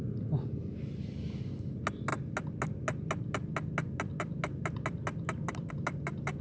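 A steady low hum with a fast, even run of sharp clicks, about five or six a second, starting about one and a half seconds in and stopping some four and a half seconds later.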